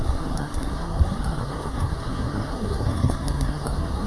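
Scattered light clicks of a computer mouse and keyboard, more of them in the second half, over a low steady room hum.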